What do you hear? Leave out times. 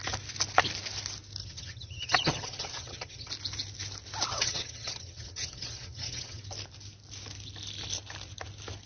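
Helmeted guineafowl and a spurfowl feeding on seed: irregular pecking taps on the wooden stumps and scratching rustles in dry leaves.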